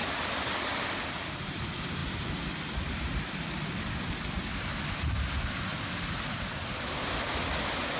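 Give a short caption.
Waterfalls pouring over rock ledges into pools: a steady rush of falling water.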